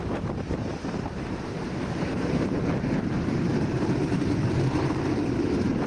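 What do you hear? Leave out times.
F-35B Lightning II jet engine at takeoff power as the jet leaves a ship's flight deck, with wind buffeting the microphone.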